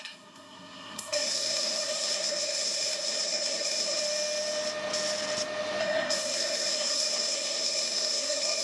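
Metal lathe turning a bearing housing, with an insert-tipped tool cutting the spinning part. About half a second in, the cut starts with a sudden rise to a steady whine and a high-pitched singing from the tool. The singing breaks off twice briefly in the middle.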